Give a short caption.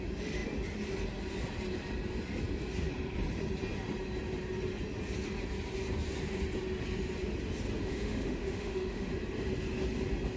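CSX open-top coal hopper cars rolling past close by at a steady speed: a continuous rumble of steel wheels on the rails, with a steady whine running under it.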